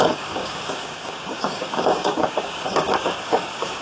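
Irregular light taps of raindrops dripping, a few drops a second, over a faint steady hiss.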